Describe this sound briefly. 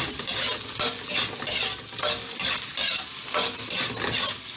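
Ginger, garlic and onion sizzling in hot oil in a metal pan, with a spoon scraping and clicking against the pan at an irregular pace as they are stirred.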